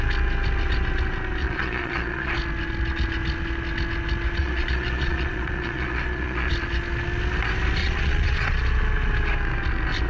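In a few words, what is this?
model airplane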